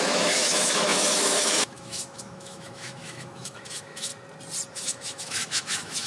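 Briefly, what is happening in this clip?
Stiff brush scrubbing a greasy cast-iron milling-head casting in a solvent washing tub.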